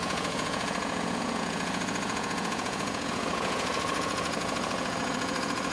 Soundscapes > Urban
A pneumatic drill on a building site, recorded from a second story window via Zoom H2n. The drill runs in short bursts, breaking up concrete, a small cement mixer runs in the background. The drilling stops briefly, before continuing.